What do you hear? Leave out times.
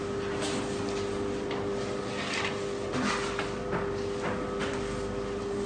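A long wooden oven peel scraping and knocking against the metal sheet at the mouth of a stone oven as flat pide dough is slid in. There are a few scattered scrapes and taps over a steady hum.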